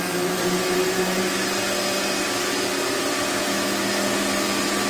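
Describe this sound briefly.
Shop vacuum motor running steadily, a constant whine with several steady hums under it.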